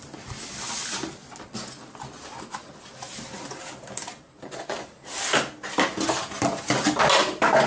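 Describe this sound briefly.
Cardboard laptop box being opened by hand: scattered knocks and taps on the box, with flaps scraping and rustling.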